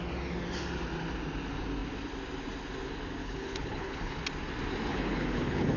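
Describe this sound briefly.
Fire engines pulling out under alarm: diesel engines running.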